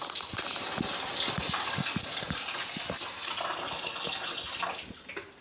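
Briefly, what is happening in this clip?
Hot cooking water being poured off boiled instant noodles into a sink, splashing steadily in spells.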